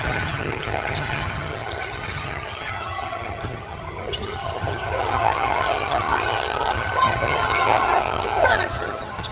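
Basketball game play on a hardwood court: the ball bouncing as it is dribbled, and sneakers squeaking in short chirps that come thick and fast in the second half, over voices in the crowd.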